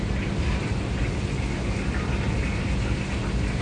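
Steady rushing kitchen background noise with a low, even hum underneath.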